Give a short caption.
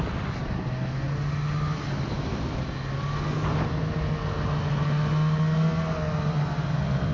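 Snowmobile engine running while riding through deep powder, its pitch shifting up and down with the throttle.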